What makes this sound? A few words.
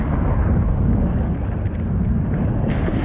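surf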